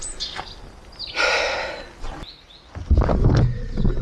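Rustling and shuffling, a single knock about two seconds in, then loud low thumping handling noise on the camera's microphone near the end as the camera is picked up and moved.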